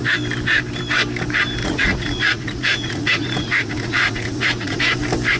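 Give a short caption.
Outdoor AC condensing unit running with a steady low hum while the system is pumped down.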